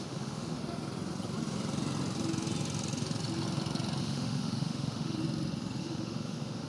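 Steady low rumble of an engine running.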